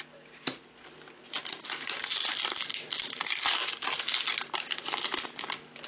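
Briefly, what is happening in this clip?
Trading cards handled with light scattered clicks.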